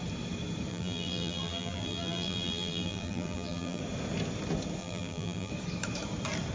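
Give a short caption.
Steady street traffic noise.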